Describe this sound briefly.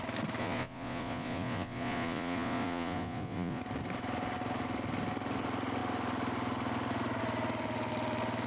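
Car engine and road noise heard from inside the cabin while driving, a steady drone throughout.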